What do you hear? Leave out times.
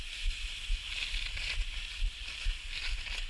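Skis sliding and scraping over snow: a steady hiss that swells and fades with each turn, with low, uneven rumbles of wind buffeting the camera microphone.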